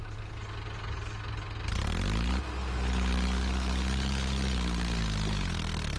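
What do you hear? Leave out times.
Mahindra Arjun tractor's diesel engine labouring under heavy load as it hauls a trolley full of soil, its revs rising and falling again and again.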